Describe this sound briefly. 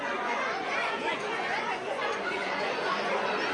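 Crowd chatter: many people talking over one another at once, with no single voice standing out.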